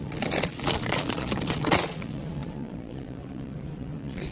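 Plastic bags of frozen shrimp crinkling as they are handled, for about the first two seconds, then only a steady low hum.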